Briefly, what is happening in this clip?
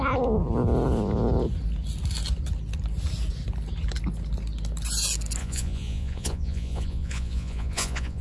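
A cat eating wet food and dry kibble from a plate, with many small crunches and clicks of chewing.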